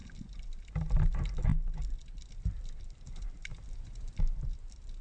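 Muffled underwater noise picked up by a submerged camera: a low rumble with scattered clicks and knocks. It swells with a steady low hum about half a second in and again near the end.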